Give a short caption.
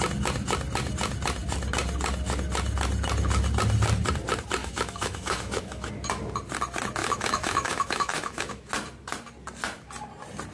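Large kitchen knife rapidly slicing red onion on a stainless-steel board.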